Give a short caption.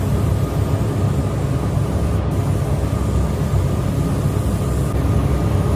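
Paint booth ventilation fan running with a steady rushing noise and hum, under the hiss of a compressed-air spray gun laying down primer.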